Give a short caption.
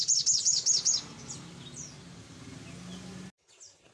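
Olive-backed sunbird singing.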